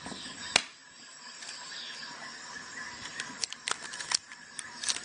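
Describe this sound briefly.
Clear plastic blister wrap around AAA batteries being peeled and crinkled by hand, giving irregular crackles and sharp clicks.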